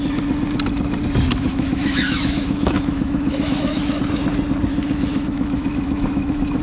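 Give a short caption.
Boat motor running at a steady speed, a constant even hum over a low rumble, with a couple of light knocks.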